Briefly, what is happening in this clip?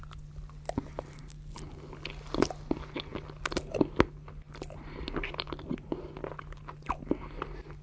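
Close-up mouth sounds of eating a spoonful of stracciatella pudding.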